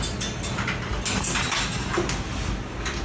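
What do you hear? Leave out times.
Indian ringneck parakeet clambering over a wire cage, its claws and beak clicking and scraping on the metal bars in irregular bursts.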